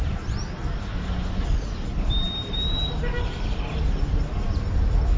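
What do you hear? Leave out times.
Wind buffeting the microphone as an uneven low rumble.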